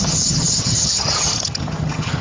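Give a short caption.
Fly reel's click-and-pawl drag buzzing as line is pulled off it, in three spurts.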